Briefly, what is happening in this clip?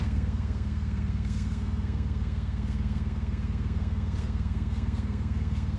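Bucket truck's engine running steadily to power the aerial lift.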